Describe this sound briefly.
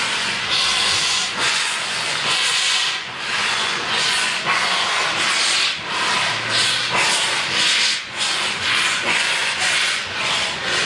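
BR 9F 2-10-0 steam locomotive getting under way with its cylinder drain cocks open.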